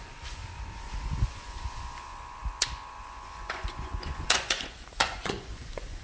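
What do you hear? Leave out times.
A steady electrical whine from a device being turned off.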